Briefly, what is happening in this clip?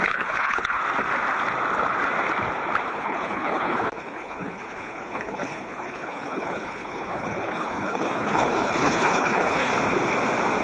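Choppy sea water rushing and splashing against a kayak's bow, with surf breaking on rocks, heard through a camcorder's waterproof housing.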